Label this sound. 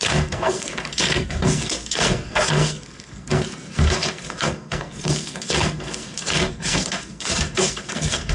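slime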